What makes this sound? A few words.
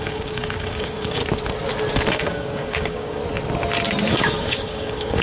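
hand tools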